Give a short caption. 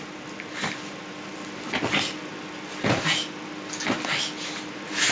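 Hands scratching and patting on a bedspread while a small dog moves about in play, giving a few sharp thumps and rustles.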